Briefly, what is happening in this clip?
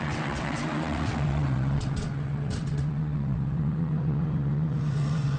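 Car engines revving and accelerating away one after another.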